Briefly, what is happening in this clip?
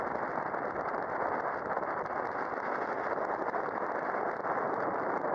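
Steady rushing noise of a small open tour boat under way on a river, with wind on the microphone.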